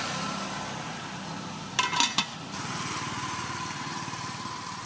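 A small engine running steadily in the background, its low rumble slowly fading, with a few sharp metallic clinks about two seconds in.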